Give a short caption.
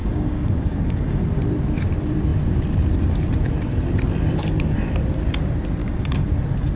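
Fingers handling the opened plastic housing and circuit board of a Sony Reon Pocket 2, giving scattered small clicks and scratches while the board is pried and lifted, over a steady low background noise.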